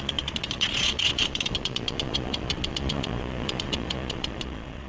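A rapid train of sharp, high clicks close to the microphone, about seven a second, bunching into a louder, denser burst about a second in, then stopping about four and a half seconds in; its source is unidentified.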